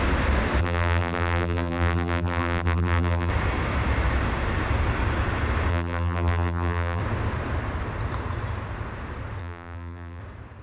ratingen, zum blauen see, bahngleis, kalkbahn
durchfahrt der kalkbahn an einem geschlossenen bahndurchgang, nachmittags
- soundmap nrw
project: social ambiences/ listen to the people - in & outdoor nearfield recordings